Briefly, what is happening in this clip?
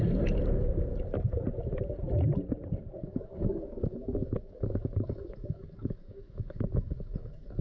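Muffled underwater water noise.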